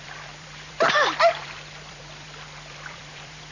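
A brief vocal exclamation of two quick syllables with bending pitch, about half a second in, over a faint steady hiss of rain.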